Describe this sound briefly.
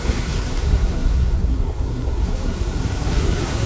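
Film night ambience.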